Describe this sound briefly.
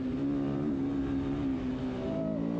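Snowbike engine running hard, its revs rising and falling with the throttle.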